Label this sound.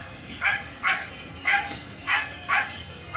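dog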